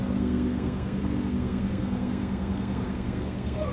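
A steady low hum with a faint droning tone, unchanging throughout.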